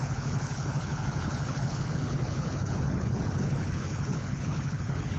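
A tugboat's diesel engine running steadily, giving a low, even rumble, under a wash of wind and water noise.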